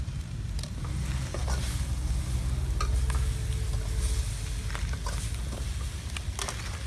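Eel pieces sizzling in a steel wok while a metal spatula stirs and scrapes them, with scattered sharp clinks of the spatula on the pan. A low steady rumble runs underneath.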